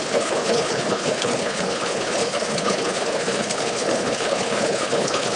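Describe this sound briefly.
Steady rain falling on a window and its wooden ledge. It makes an even hiss, with scattered sharp ticks of single drops.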